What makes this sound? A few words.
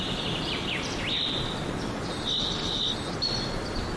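birds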